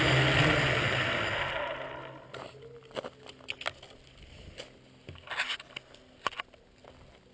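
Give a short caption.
Tricopter's three electric motors and propellers buzzing steadily with a low hum close to the camera.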